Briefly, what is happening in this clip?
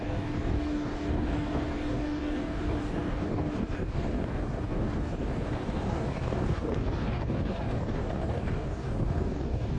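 Outboard motor driving a boat at speed, a steady engine hum under the rush of wind and spray, with wind buffeting the microphone.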